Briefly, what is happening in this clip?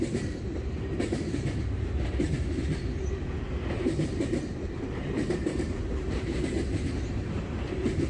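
Freight train of tank cars and hoppers rolling past at close range: a steady rumble of steel wheels on rail, with regular clicking as the wheelsets pass over the rail joints.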